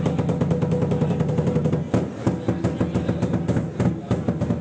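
Busy temple courtyard din: a crowd's voices under a fast, continuous clatter of repeated metallic strikes.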